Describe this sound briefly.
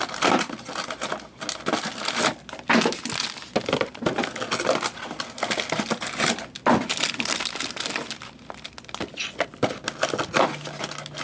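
Trading card pack wrappers from 2023 Prizm football Mega boxes being torn open and crinkled by hand, in a long, irregular string of rips and crackles.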